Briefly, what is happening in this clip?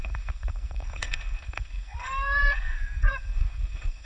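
Two drawn-out, high-pitched yells from a person.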